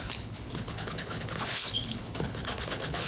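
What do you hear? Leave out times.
Pencil drawing on sketchbook paper: a faint run of short, scratchy strokes, with a handful of louder strokes scattered through.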